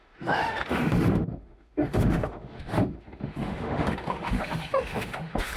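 A lightweight solo canoe being hoisted onto a paddler's shoulders for a portage. The hull and its gear knock and rub right against the chest-mounted microphone, with strained grunting breaths in the heaviest moments about a second and two seconds in.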